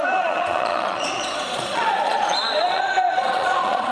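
Indoor handball game sounds: sneakers squeaking on the sports-hall court floor over players' calls. The squeaks come as short rising and falling squeals, with a longer held one in the second half.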